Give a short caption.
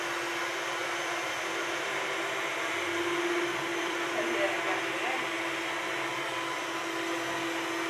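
Electric stand mixer running steadily, its beaters whirring through cake batter in the bowl.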